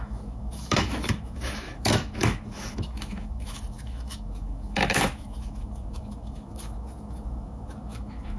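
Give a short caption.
Handling noises of molded leather pieces and plastic molds on a cutting mat.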